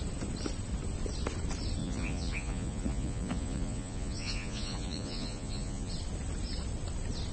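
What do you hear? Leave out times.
Steady high-pitched insect drone from the swamp forest.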